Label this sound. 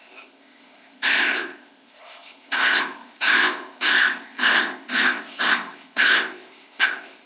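plastering tool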